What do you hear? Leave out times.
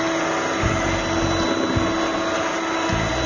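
Electric hand mixer running steadily with a constant motor whine, its beaters whisking eggs and sugar.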